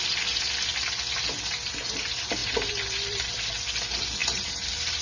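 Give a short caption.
Chopped onion sizzling in hot oil in a steel wok, with the clicks and scrapes of a metal spatula stirring against the pan.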